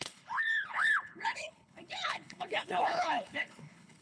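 Two sharp pops a fraction of a second apart, like small firecrackers, followed by excited shouting and high-pitched voices.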